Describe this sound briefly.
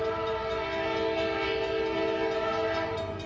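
Norfolk Southern GE Dash 9-40CW diesel locomotive blowing its multi-note horn in a series of blasts.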